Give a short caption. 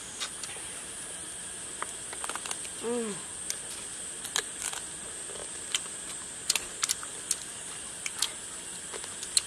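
Close-up eating sounds: irregular lip smacks and chewing clicks as two people eat cooked frog meat with their fingers.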